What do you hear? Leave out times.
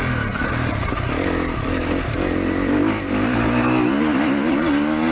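Enduro dirt bike engine ridden hard off-road, its pitch rising and falling over and over as the throttle is opened and shut, easing off briefly a couple of times.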